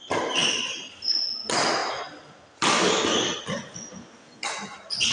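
Badminton rally: rackets striking the shuttlecock about five times, roughly a second apart, each hit echoing in the hall, the loudest about three seconds in. Shoes squeak briefly on the court floor between the hits.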